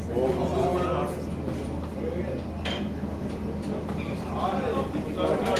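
Steady low hum of running mill machinery, with two sharp knocks about three seconds apart and indistinct voices.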